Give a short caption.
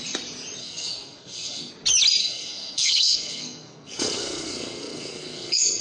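Fischer's lovebird chirping sharply at intervals.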